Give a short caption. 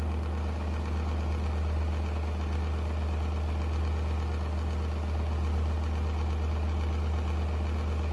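Motor of an early-1980s Artic Breeze OF12 12-inch table fan running at a constant speed: a deep, steady hum with a rush of air from the blades.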